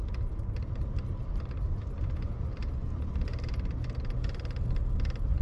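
Bicycle rear freewheel ticking rapidly in short spells in the second half, as the rider coasts, over a steady low rumble from riding.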